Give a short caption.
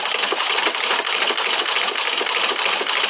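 Hand-worked plastic mechanism of a Driven Standard Series toy fire truck clicking rapidly and steadily.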